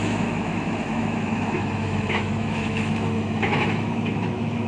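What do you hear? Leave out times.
Caterpillar 312 excavator running steadily as it pushes over banana trees.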